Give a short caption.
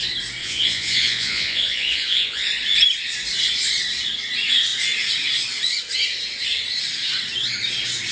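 Cockatiel chicks calling.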